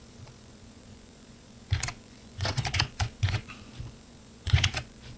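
Computer keyboard keys clicking in short bursts of typing, starting about one and a half seconds in after a quiet stretch.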